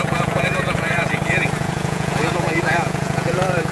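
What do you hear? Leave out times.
A small engine idling steadily, a low, even throb.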